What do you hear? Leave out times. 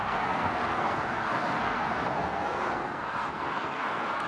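Steady motorway traffic noise.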